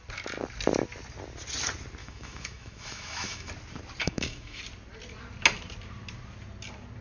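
A toddler's hands and knees on a wooden slat floor and sheets of paper: scattered light taps, clicks and rustles, with one sharper click about five and a half seconds in.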